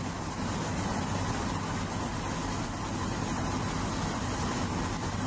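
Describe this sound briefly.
Steady drone of an Airbus A400M Atlas's four turboprop engines heard inside the aircraft, a constant low hum under a broad rushing noise.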